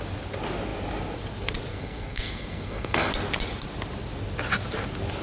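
Ratchet crimping tool clicking as a spade connector is crimped onto a wire: a few sharp clicks, the loudest about two seconds in, then a quick run of clicks around four seconds.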